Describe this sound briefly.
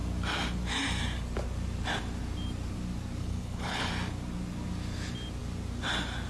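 A person breathing audibly.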